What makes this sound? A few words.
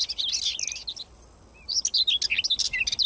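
songbird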